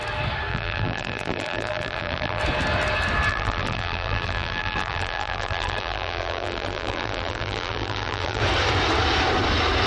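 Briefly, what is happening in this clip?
Airbus A330 twin-engine airliner's jet engines spooling up to takeoff thrust for the takeoff roll.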